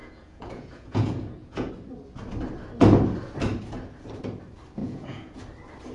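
Irregular knocks and clunks as a door handle and a small sheet-metal patch are pressed and shifted against a van's steel door panel during a test fit. The loudest knock comes about three seconds in.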